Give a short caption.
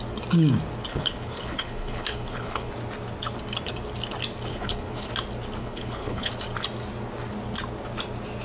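Close-miked eating of a king crab and shrimp boil: soft chewing and small mouth and finger clicks.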